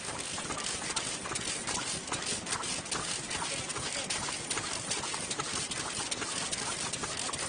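Vintage Noda stationary kerosene engine running, its valve gear and ignition mechanism clattering in a fast, uneven run of sharp clicks and clacks, with other old engines ticking alongside.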